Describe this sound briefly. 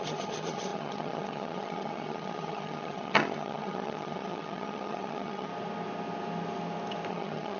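Cleaning a Samsung Galaxy S4 logic board after soldering.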